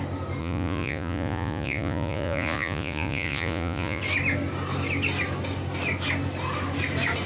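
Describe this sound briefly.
A group of young chickens peeping over and over in short, high chirps, over a steady low hum. A few sharp taps stand out.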